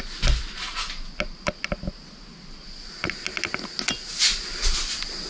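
Footsteps crunching over debris on the floor: scattered sharp crackles and snaps with a few dull thumps, the crackling thickest a little past the middle.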